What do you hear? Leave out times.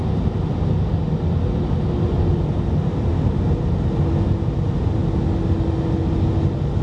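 Airbus A319 cabin noise over the wing in descent: a steady loud rush of airflow and engine drone.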